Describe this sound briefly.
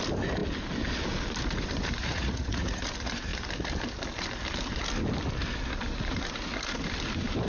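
Mountain bike riding down a rocky dirt trail: wind buffeting the microphone over tyre rumble, with frequent sharp knocks and rattles from the bike over the rocks.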